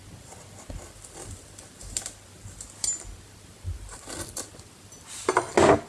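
Kitchen knife cutting spinach leaves on a cutting board: soft scattered taps and rustles, then one louder knock about five and a half seconds in.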